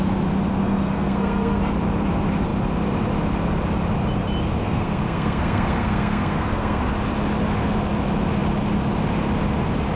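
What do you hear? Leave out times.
Road traffic heard while travelling along a busy road: a steady engine hum under loud road and wind noise, with vehicle horns sounding.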